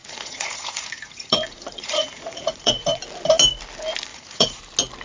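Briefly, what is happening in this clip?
A thin metal utensil clinks irregularly against a glass bowl while stirring hot water to dissolve soaked gelatin leaves, with water dripping and splashing as the wet leaves are squeezed out over the bowl.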